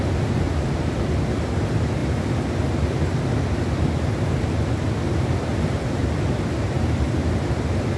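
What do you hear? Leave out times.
River water rushing steadily, an even noise that does not change.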